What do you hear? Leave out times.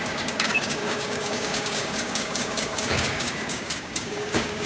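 Servo-driven chain link fence weaving machine running, with a fast, dense metallic clatter.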